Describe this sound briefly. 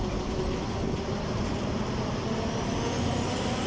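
Engine and road noise of a moving road vehicle, heard from aboard.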